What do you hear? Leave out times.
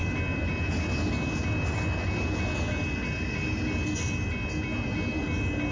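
Union Pacific double-stack container train rolling past close by: a steady low rumble of steel wheels on rail with clatter from the cars. Several steady high ringing tones sit over it throughout.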